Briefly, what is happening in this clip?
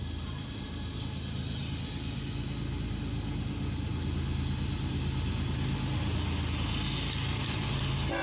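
Diesel freight locomotive approaching and passing close by, its engine rumble building.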